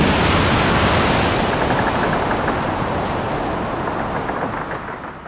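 Steady rushing noise, like ocean surf, that fades away over the last second or so into silence.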